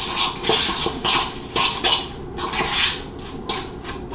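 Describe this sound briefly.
A utensil stirring a wet tuna, egg and breadcrumb patty mixture in a bowl.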